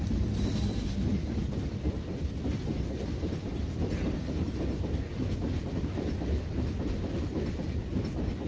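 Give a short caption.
Long freight train of ore gondola wagons rolling past: a steady rumble of steel wheels on rail with scattered clicks from the wheels and rail joints.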